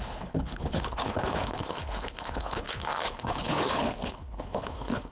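Plastic packaging crinkling and cardboard rustling as packed chair parts are pulled out of a shipping carton, with irregular small clicks and knocks from the handling.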